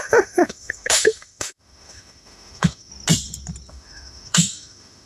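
Machete chopping a husked coconut open: about five sharp blows at uneven intervals, over a steady high buzz of insects.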